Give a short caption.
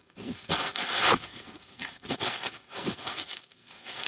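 Paper towel dampened with rubbing alcohol being scrubbed back and forth over a circuit board's edge-connector pins: a run of rough, irregular rubbing strokes.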